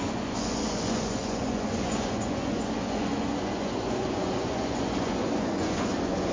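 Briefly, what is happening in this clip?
Lower-deck interior sound of a double-decker bus on the move: the drivetrain and rear axle give a steady whine that drifts up and down in pitch with road speed. Occasional rattles and knocks from the body are heard over it.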